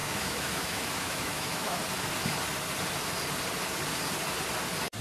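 Steady, even rushing noise, broken by a brief drop to silence just after the start and another near the end.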